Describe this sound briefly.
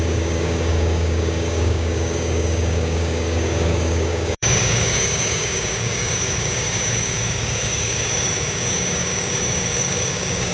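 Single-engine Piper light aircraft's piston engine and propeller running steadily at high power during the takeoff run, heard inside the cockpit, with a deep hum and a thin high whine.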